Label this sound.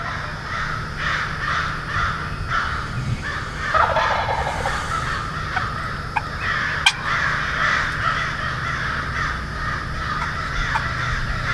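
turkey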